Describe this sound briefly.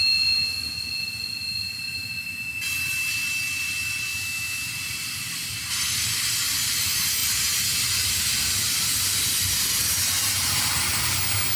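Double-stack container train rolling past: steady rumble and hiss of wheels on rail.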